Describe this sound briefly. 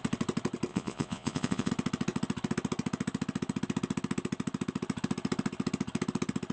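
Honda Karisma 125's single-cylinder four-stroke engine starting up and running at a steady idle with an even, fast beat. This is its first test run after the cylinder block and rings were replaced to cure oil smoke caused by stuck oil rings.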